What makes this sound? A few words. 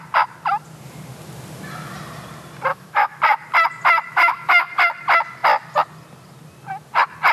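turkey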